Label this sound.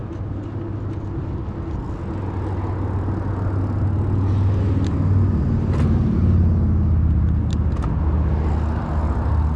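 wind noise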